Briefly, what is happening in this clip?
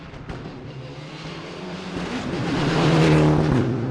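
Mitsubishi Mirage Proto rally car approaching and passing at speed.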